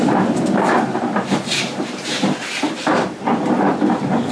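Wooden knocks and clunks with some scraping as a wheeled wooden cabinet stand is rolled to a stop and nudged into place, a little way off. The knocks are separate and uneven, and the loudest comes about three seconds in.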